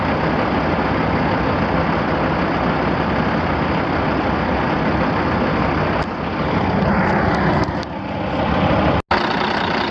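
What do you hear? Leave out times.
Caterpillar C15 Acert six-cylinder diesel of a 2005 Peterbilt 378 semi truck idling steadily.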